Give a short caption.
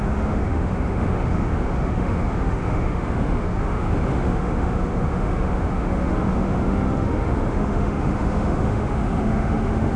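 BMW F800GS parallel-twin engine running steadily at a constant road speed, with a dense rush of wind and road noise.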